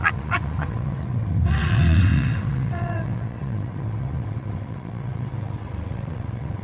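Car driving slowly, heard from inside the cabin as a steady low engine and road rumble. There is a brief louder, noisier burst about one and a half seconds in.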